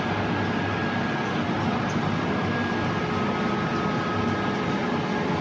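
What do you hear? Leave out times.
Wood pellet production line machinery running steadily: a loud, even mechanical rumble with a few faint steady whining tones above it.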